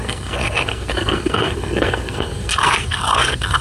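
Chewing a mouthful of blended ice powder: a run of crisp, irregular crunches, thickest about three seconds in.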